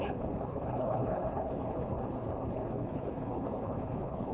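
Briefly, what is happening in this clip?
Badminton rally on an indoor court.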